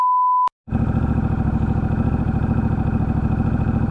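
A steady single-pitch test beep for the first second, cut off abruptly. After a short gap comes a Honda Rebel 1100's parallel-twin engine idling steadily through a short aftermarket Coffman's Shorty exhaust.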